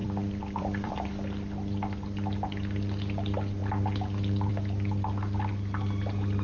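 Water dripping and trickling irregularly down a melting block of ice, over a steady low hum. High held tones come in near the end.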